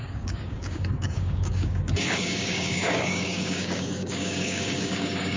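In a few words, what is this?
cordless drill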